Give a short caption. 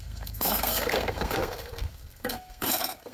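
Dishes being washed by hand.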